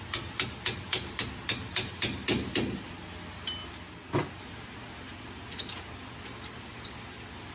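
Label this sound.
hammer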